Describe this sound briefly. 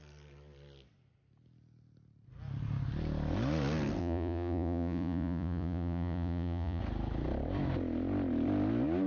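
Dirt bike engine revving up and down through the throttle and gear changes while riding, heard from on the bike.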